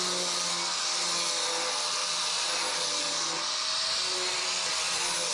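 Electric angle grinder running steadily under load, its disc grinding the welded bottom rim of a steel drum: a continuous high whine over a hiss of abrasion.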